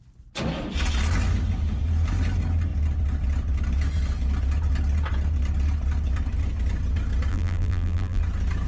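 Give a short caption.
1979 Chevrolet C10 pickup's engine starting through a newly fitted exhaust with bullet mufflers: a few short knocks.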